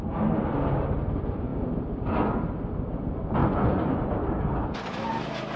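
Ariens IKON X zero-turn mower's engine running as the mower approaches, under a heavy low rumble, with two louder swells of noise about halfway through, a second or so apart.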